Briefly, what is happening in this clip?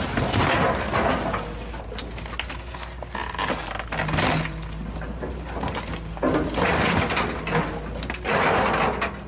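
Excavator demolition grapple crushing the body of a classic Mini: the car's sheet metal crunches, creaks and scrapes in irregular bursts as the roof and body fold in.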